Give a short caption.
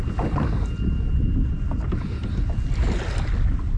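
Wind buffeting the microphone on a fishing kayak, with water moving against the hull and scattered light knocks and splashes.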